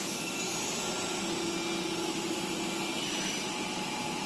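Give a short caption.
Steady hiss and hum of a running PVC profile extrusion line: conical twin-screw extruder, die and vacuum calibration and cooling table at work.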